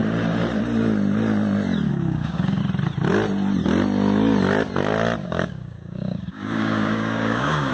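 Dirt bike engine revving up and down under load as it climbs a steep dirt trail slope, its pitch rising and falling. The engine sound drops away briefly about five and a half seconds in, then picks back up.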